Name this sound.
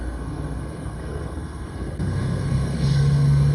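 knife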